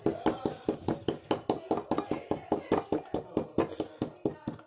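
A small hammer-pick tapping rapidly at a plaster dinosaur egg, chipping the shell away, about four to five sharp taps a second.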